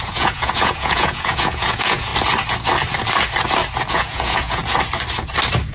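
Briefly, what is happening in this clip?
US dollar bills being counted by hand, one note after another flicked off the stack with crisp paper rustles and snaps. Clacky key presses on a round-keyed desk calculator are mixed in.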